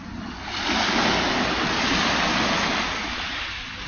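A small wave washing up a pebble beach, a rushing hiss that swells about a second in and then slowly fades.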